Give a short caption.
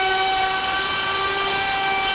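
Router spindle on a CNC Shark machine running at speed while its straight bit mills a pocket in a wood board: a steady whine whose pitch wavers slightly.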